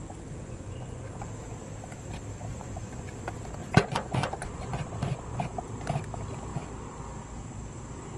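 Wooden mallet handle stirring thick, separated marine paint in a metal can. It knocks and scrapes against the can in a cluster of sharp clicks starting about four seconds in, the loudest about four seconds in. A steady high insect drone is heard throughout.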